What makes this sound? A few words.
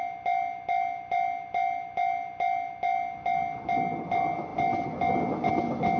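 railroad crossing bell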